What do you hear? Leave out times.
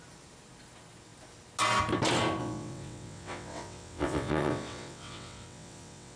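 Scattered clicks and knocks from a metal recoil starter shroud and pliers being handled while the pull cord is threaded, with quiet stretches between.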